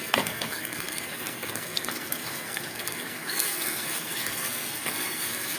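Bok choy sizzling in a wok with a little oil and water, a steady hiss, while a wooden spatula stirs it with a few light knocks against the pan.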